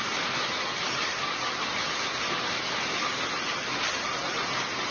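Automatic welded wire mesh machine for chicken cages running, giving a steady, dense mechanical noise.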